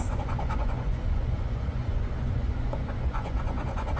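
A coin scratching the coating off a lottery scratch-off ticket in quick short strokes, busiest in the first second and again a little after three seconds in.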